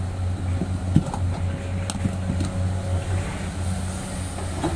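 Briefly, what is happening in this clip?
Komatsu 210 hydraulic excavator's diesel engine running steadily while it digs through broken rock.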